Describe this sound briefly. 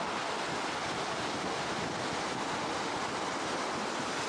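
Ocean surf breaking and washing over rocks at the foot of a sea cliff, a steady rushing, with wind on the microphone.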